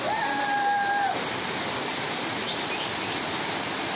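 Waterfall pouring steadily onto rock and onto people standing in the falling water. About half a second in, a single high held note sounds over it for about a second.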